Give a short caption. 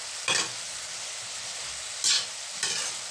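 Bean sprouts, tofu and spring onions sizzling in a metal frying pan as a metal slotted spatula stirs them.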